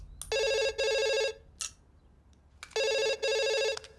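Phone ringing with a classic telephone-style double ring, twice: each ring is two quick pulses lasting about a second, the second ring coming about two and a half seconds after the first.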